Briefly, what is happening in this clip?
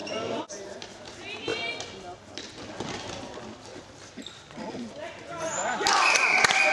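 Indoor korfball play on a sports-hall court: the ball bouncing, sneakers squeaking on the floor and players calling, all echoing in the hall.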